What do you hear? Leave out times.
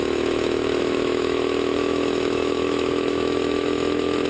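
Sodi kart's engine, heard from on board and running near full throttle.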